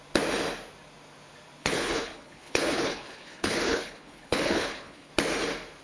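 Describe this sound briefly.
Hand hammer blows on a hot silver bar against an anvil, drawing the bar out.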